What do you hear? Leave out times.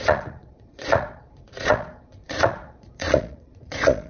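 Kitchen knife slicing an onion into thin strips on a wooden cutting board, each cut ending in a knock of the blade on the board.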